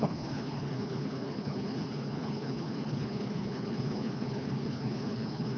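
Steady road and engine noise of a moving Ford F-250 pickup heard from inside the cab, with a couple of light clicks near the start.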